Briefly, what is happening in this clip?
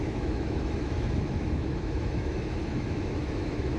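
A WAP-5 electric locomotive stands humming steadily.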